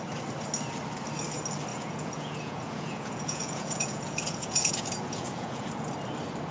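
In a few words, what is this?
dog collar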